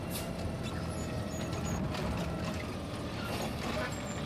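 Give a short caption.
Mack LR side-loader garbage truck idling while its automated arm grabs, lifts and dumps recycling carts: the engine revs up and down several times as the hydraulics work the arm, with clanks and bangs of the arm and the plastic carts.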